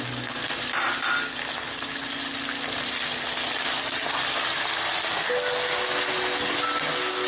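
Minced beef sizzling in hot oil with chopped onion, ginger and garlic as a spoon stirs it through the pan, with two sharp knocks of the spoon against the pan about half a second in and lighter scraping after.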